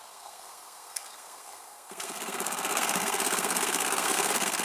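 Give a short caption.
British Seagull single-cylinder two-stroke outboard motor running steadily in a test tub of water.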